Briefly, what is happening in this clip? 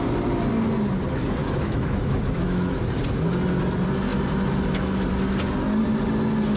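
Volvo 240 Group H rally car's engine at full throttle, heard from inside the cabin, its note falling and climbing again several times at gear changes and lifts. Occasional sharp knocks come from the gravel road.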